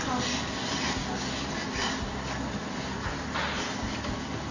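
Spoon stirring jelly mixture in an aluminium pot of boiling water, scraping and clinking against the pot a few times, over the steady rushing noise of a gas burner.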